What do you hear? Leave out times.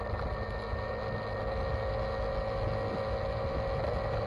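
Motorcycle riding steadily: the engine runs at an even, unchanging tone under a low wind rumble on the microphone.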